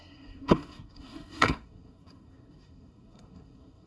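Two sharp knocks about a second apart from a spoon striking kitchenware as solid coconut oil is scooped into a stainless steel mixing bowl, followed by faint handling sounds.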